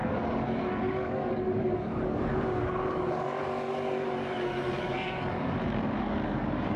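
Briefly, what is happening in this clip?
Race trucks' engines running hard as the field circles a short asphalt oval.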